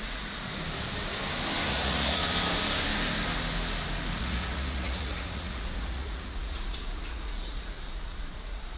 Lüdao Township, Taitung County - In the Street
In the Street